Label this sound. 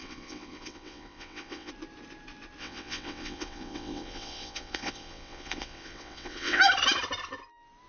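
turkey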